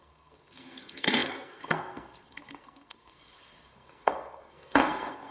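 Water splashing and dripping from the end of an airless paint sprayer hose into a plastic bucket in several short sudden spurts, each fading quickly.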